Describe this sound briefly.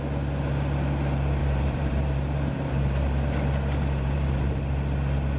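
Perkins diesel engine of a Kramer 808 wheeled excavator running steadily as the machine drives slowly.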